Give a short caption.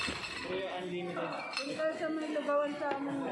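Voices talking amid restaurant chatter.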